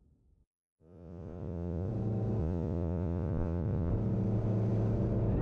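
Motorboat under way: a steady engine drone with the rush of wind and water, fading in about half a second in.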